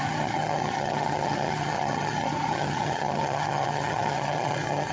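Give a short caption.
Motorcycle engine running steadily at a low, even speed, with no change in pitch.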